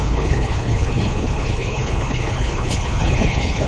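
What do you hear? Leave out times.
Steady rumble and rattle of an Indian Railways passenger coach running along the track, heard from inside the coach.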